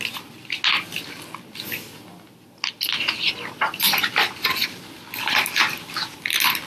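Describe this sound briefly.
Pages of a hardcover picture book being turned and handled: irregular soft paper rustles and crinkles.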